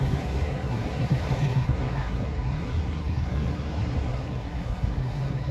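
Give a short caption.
Steady low rumble of slow, congested city traffic heard from inside a car.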